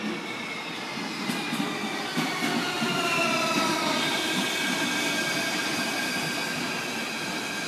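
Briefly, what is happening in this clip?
Hyundai Rotem electric multiple unit of the Athens Metro moving along the platform.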